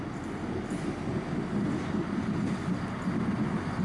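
Class 170 Turbostar diesel multiple unit approaching along a station platform: a low, steady rumble of its underfloor diesel engines and wheels on the rails, growing gradually louder as it nears.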